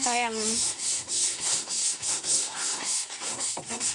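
Wet scouring sponge scrubbing soot off a painted wall in brisk back-and-forth strokes, about three a second.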